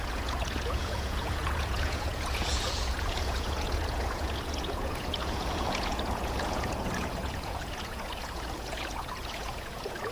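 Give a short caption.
Steady rushing of shallow river water running over rocks, with a low rumble underneath.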